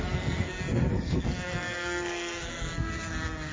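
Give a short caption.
Radio-controlled Yak stunt plane flying overhead.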